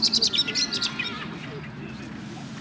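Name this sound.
bird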